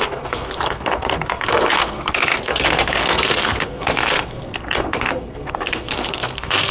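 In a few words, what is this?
dominoes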